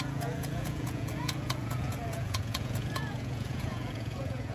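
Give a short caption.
Busy street-food stall ambience: overlapping crowd chatter over a steady low hum.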